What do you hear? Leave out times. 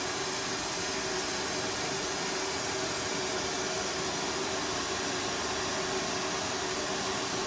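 Oxy-fuel gas torch flame hissing steadily while it heats a front coil spring cherry red so the spring collapses, with a steady low hum underneath.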